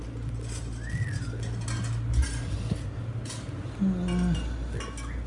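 Background household clatter: scattered clinks and knocks like dishes and cutlery being handled, over a steady low hum, with two short rising-and-falling chirps near the start.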